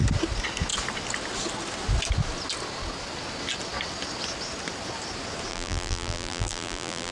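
Close-up eating sounds of a person chewing a mouthful of rice and pickle: scattered wet mouth clicks and lip smacks, with a few soft low thumps.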